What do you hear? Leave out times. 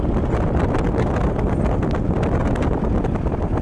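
Wind rushing and buffeting on the microphone from a moving vehicle, over steady road noise.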